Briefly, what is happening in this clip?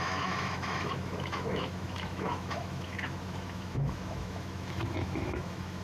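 Someone eating close to the microphone: chewing.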